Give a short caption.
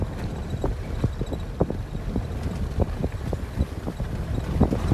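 Vehicle driving over a rough, wet dirt road, heard from inside the cab: a steady low rumble with frequent irregular knocks and clunks as it goes over bumps.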